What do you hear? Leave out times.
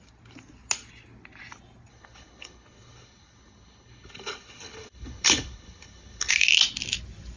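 Small plastic eye cream jar being opened by hand.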